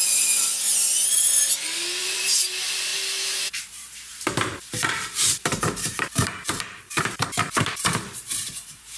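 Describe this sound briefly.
Table saw running and ripping a softwood beam lengthwise, the motor's pitch sagging each time the blade bites into the wood.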